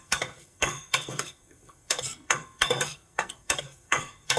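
Metal spoon scraping and clinking against the bottom and sides of a stainless steel pressure cooker while stirring spice powders into sautéed onions: quick repeated strokes, about three or four a second, with a short pause about one and a half seconds in.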